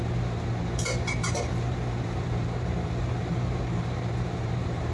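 Dishes and cutlery clinking at a meal table: a few light clicks and knocks about a second in, one ringing briefly, then only a steady low hum.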